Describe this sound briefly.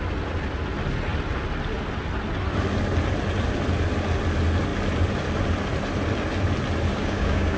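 Large pot of Kabuli pulao rice steaming and bubbling over a fire as the last of its water cooks off.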